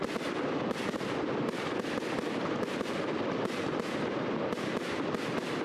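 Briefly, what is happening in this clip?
Aerial fireworks display: a few separate shots.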